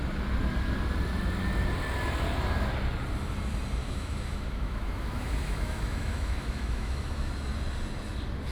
Qianjia Rd., East Dist., Hsinchu City - Factories and highways
Factories and highways sound, Traffic sound, Binaural recordings, Sony PCM D100+ Soundman OKM II
Hsinchu City, Taiwan, 12 September 2017